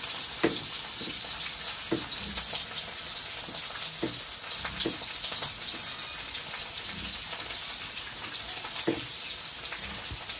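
A wok heating on a lit gas stove burner: a steady hiss with scattered light crackling, and a few soft knocks.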